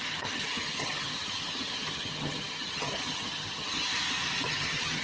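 Chopped tomatoes and onions sizzling in a hot metal pan as they are stirred. A few sharp clicks come from the spatula against the pan, and the sizzle swells briefly near the end.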